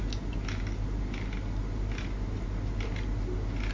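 Sparse soft clicks from a computer mouse or keyboard, about one a second, as the application menu is scrolled, over a steady low hum.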